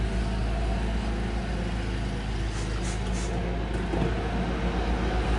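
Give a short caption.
Wooden kitchen cabinet doors knocking and clattering now and then as they are wiped down and one is opened: a handful of sharp knocks.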